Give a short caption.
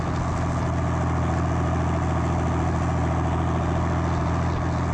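6.7 Cummins diesel race engine running at low speed.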